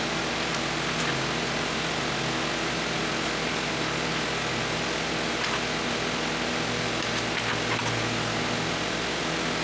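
Steady machine hum with a low pitched drone, with a few light clicks and taps of hand tools on metal bolts in an engine bay, clustered about seven to eight seconds in.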